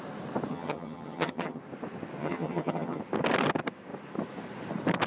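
Wind buffeting the microphone in a Lamborghini Gallardo convertible driving at speed, an uneven rush with irregular thumps and a stronger gust about three and a half seconds in.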